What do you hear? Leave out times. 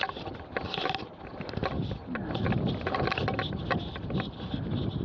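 Mountain bike rattling and clattering over a bumpy dirt track, with many sharp irregular knocks from the bike and camera mount over a rough rolling noise.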